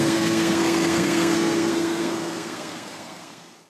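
Outdoor seashore ambience: a steady low engine-like hum over a noisy wash, fading out to silence shortly before the end.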